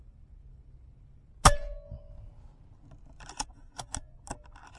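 A single shot from a DAR .22 Gen III PCP air rifle: one sharp crack with a short ringing tone after it. About two seconds later come several quieter clicks and rattles of the rifle being handled.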